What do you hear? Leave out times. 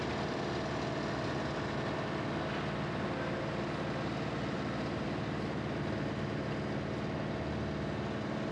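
Heavy diesel machinery running steadily: the engine of a Komatsu PC490 long-front demolition excavator, with a container truck's engine alongside.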